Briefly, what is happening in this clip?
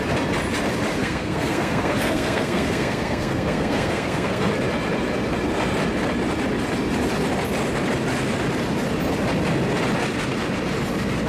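Mixed freight train rolling past on the climb.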